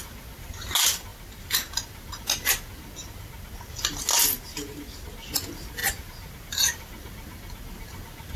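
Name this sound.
scissors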